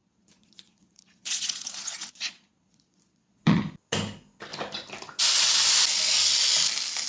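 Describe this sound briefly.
A string of close-up food-prep sounds: garlic cloves crushed and cracking on a wooden chopping board.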